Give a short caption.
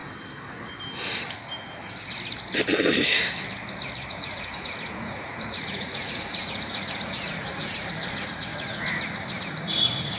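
Birds calling: a steady chatter of high chirps.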